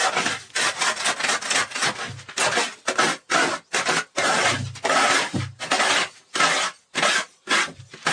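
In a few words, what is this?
shovel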